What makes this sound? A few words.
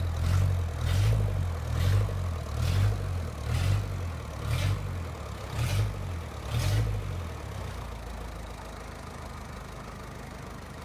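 diesel engine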